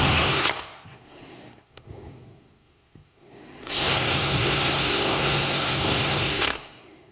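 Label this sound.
cordless drill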